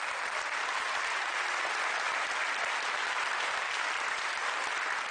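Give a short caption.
Audience applauding.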